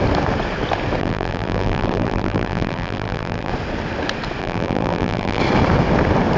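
Wind buffeting the camera microphone over choppy open water, a steady rushing that gusts louder near the end.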